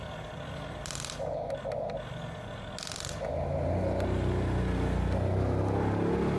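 Huina remote-control toy excavator working its boom and bucket: short whirs from its small motors, two brief harsh bursts about a half and two and a half seconds in, then a steady engine-like drone that builds and grows louder toward the end.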